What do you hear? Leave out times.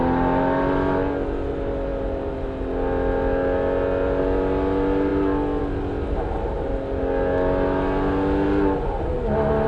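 Porsche 981 Cayman S 3.4-litre flat-six running through a Soul Performance aftermarket exhaust under hard driving. The engine note climbs and drops repeatedly as the throttle is opened and lifted.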